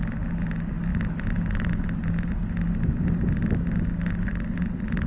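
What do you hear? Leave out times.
Bicycle rolling along a paved path: steady wind and tyre noise with frequent small rattles and knocks, and road traffic passing alongside.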